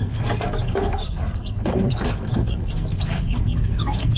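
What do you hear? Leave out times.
A brood of baby chicks peeping nonstop, many short high cheeps overlapping.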